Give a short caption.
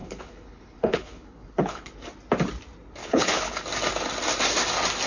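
Stiletto heels of Christian Louboutin Pigalle 120 patent pumps clicking on a wooden kitchen floor, mixed with the clatter of kitchen things being handled.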